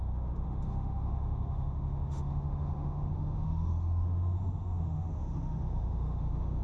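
Diesel engine of a 2003 Pierce Dash fire truck running as the truck rolls slowly, a loud steady low rumble. A brief sharp click comes about two seconds in, and a faint high whine rises and falls near the middle.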